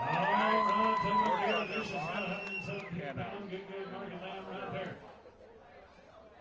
4-H Club Lamb Auction, Santa Cruz County Fair
4-H Club Lamb Auction, 2021 Santa Cruz County Fair, California
4-H, animal, auction, auctioneer, barker, barn, bid, bidding, California, charity, county-fair, cowboy, exhibition, fairgrounds, farm, farmer, field-recording, herder, husbandry, lamb, livestock, market, meat, mutton, ranch, rancher, sale, sheep, youth